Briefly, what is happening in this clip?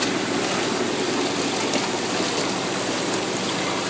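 Motorboat under way: water rushing and splashing steadily along the hull over the low, steady hum of the motor.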